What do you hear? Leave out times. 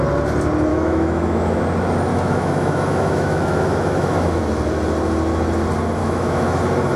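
Dennis Trident double-decker bus's diesel engine running hard under acceleration, heard from inside the lower deck. Its pitch drops and climbs again several times as it changes gear, with a thin high whine above.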